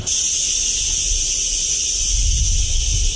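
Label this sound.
cicadas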